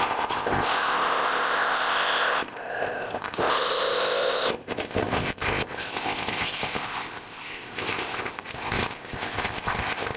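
Two long breaths blown hard into the valve of an inflatable sleeping mattress, each a steady rush of air, the second shorter. Then the nylon mattress rustles and crinkles as it is handled.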